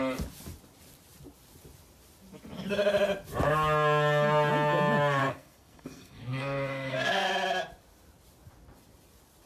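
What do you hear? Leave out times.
Zwartbles ewes bleating: three long, steady baas.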